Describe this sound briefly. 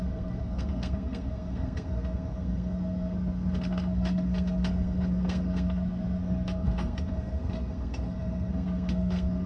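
Jet airliner cabin while taxiing: a steady engine hum with a strong low drone and a fainter higher tone over a low rumble, and frequent small creaks and clicks from the cabin trim as the plane rolls.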